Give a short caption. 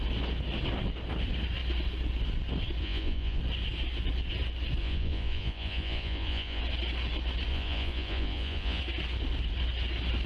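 Freight train of tank cars rolling past at trackside: a steady, loud noise of steel wheels running on the rails, unbroken throughout.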